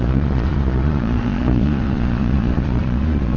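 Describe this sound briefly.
Motorcycle riding through traffic, its engine running under steady wind noise and rising in pitch several times as it accelerates.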